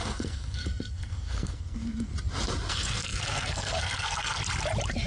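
Water poured in a stream into a black wok, splashing loudly for about two seconds, starting about two and a half seconds in, after a few light knocks. A single sharp knock follows near the end.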